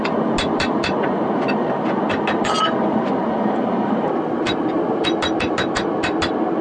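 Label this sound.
hammer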